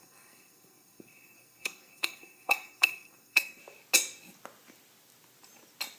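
Toddler eating straight from a plastic bowl held over her face, mouth and lips smacking inside it: a run of sharp clicks, about two a second, from about one and a half seconds in to near five, with one more near the end.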